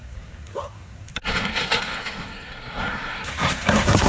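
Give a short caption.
Mountain bike riding down a wooden ramp onto a dirt trail: tyre noise on dirt.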